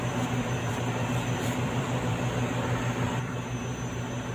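Steady low hum with a hiss, and near the end a single sharp clink with a short ring: a metal fork striking the glass mixing bowl.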